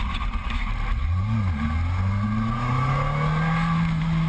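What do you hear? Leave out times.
Yamaha R1's inline-four engine running under throttle, its pitch rising and falling in long sweeps.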